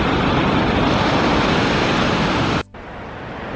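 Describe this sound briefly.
Roar of a waterfall, the female fall of Chinda Falls: a loud, steady rush of falling water.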